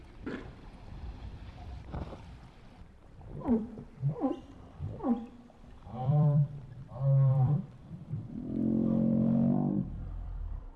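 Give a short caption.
Humpback whale vocalizations recorded underwater: a string of separate calls.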